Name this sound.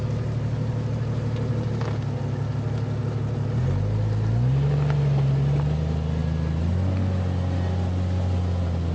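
car engine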